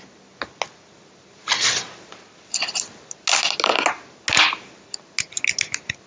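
Scattered small clicks and a few short rustling, scraping noises, ending in a quick run of clicks.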